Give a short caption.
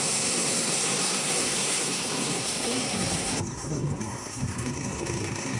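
Woodland Mills HM122 bandsaw mill's 7 hp gasoline engine running steadily under load while the band blade saws through a sycamore cant.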